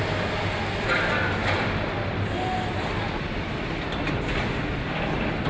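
Truck assembly line floor noise: a steady mechanical din of machinery and conveyors, with a brief louder noise about a second in and a few light knocks.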